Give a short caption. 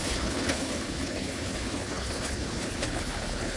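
Steady low rumble of street traffic and urban background noise, with a couple of faint ticks as the tent's nylon rain cover is pulled into place.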